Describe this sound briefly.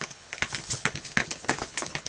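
A cat's claws scrabbling and rustling on fabric bedding as it climbs: a quiet start with a couple of small clicks.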